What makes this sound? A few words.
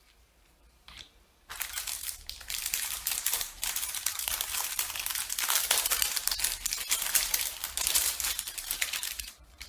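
plastic bag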